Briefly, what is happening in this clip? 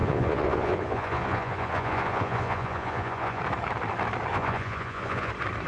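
Passenger train running at speed, heard from an open coach door: a steady rush of wind and wheel-on-rail noise.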